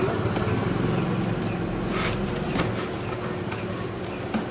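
Cardboard packaging being handled and opened: scattered light scrapes, rustles and taps, with a longer scrape about two seconds in.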